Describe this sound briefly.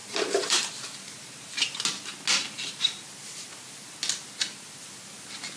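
Sharp plastic clicks and snaps of a Xiaomi Redmi Note 4G's snap-on back cover being unclipped and handled, in irregular small clusters.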